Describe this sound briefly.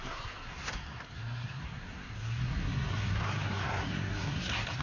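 Off-road vehicle's engine running low and steady.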